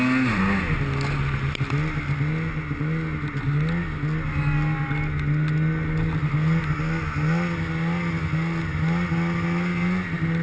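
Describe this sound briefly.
A Polaris Pro RMK snowmobile's two-stroke engine under the rider.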